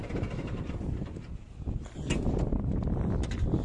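A 100 hp New Holland (Fiat) tractor's diesel engine running loud and steady under load while driving a straw baler through its PTO, with a few sharp clicks about one and a half to three seconds in. The baler keeps clogging and the engine is straining.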